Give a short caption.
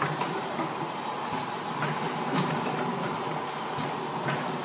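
Vertical sachet packing machine running.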